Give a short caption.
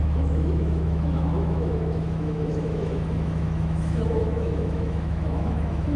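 Steady low hum of a diesel passenger train idling at a station platform, with indistinct voices of people talking around it.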